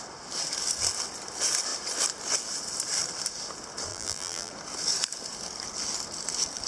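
Footsteps crunching through dry fallen leaves and twigs on a forest floor: irregular crackling and rustling with each step.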